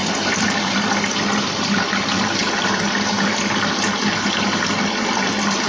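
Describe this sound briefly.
Front-loading Arçelik washing machine filling with water: a steady rush of water running into the drum, over a steady low hum.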